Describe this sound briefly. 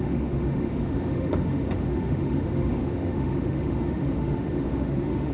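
Cabin noise of an Airbus A321neo in the climb, heard from a window seat beside the wing: its Pratt & Whitney PW1100G geared turbofans running steadily at climb power, a broad, even rumble with faint steady whining tones above it.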